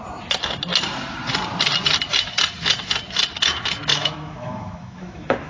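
Quick run of sharp metallic clicks and taps from vacuum pump fittings being handled and fitted, about three a second, stopping a little past four seconds in; one more sharp click near the end.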